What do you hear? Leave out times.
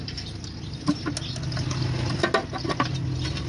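Wrench and bolts clinking on metal as the rocker cover bolts are undone and the cover is taken off a Massey Ferguson 240's engine for a tappet adjustment. Scattered sharp metallic clicks and clinks over a steady low hum.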